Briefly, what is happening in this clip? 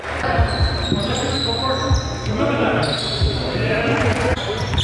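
Basketball game sounds in a large gym: the ball bouncing several times on the hardwood floor, with players' voices calling out, echoing in the hall.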